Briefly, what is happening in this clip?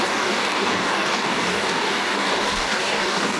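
Small mountain creek running over rocks: a steady rushing of shallow water.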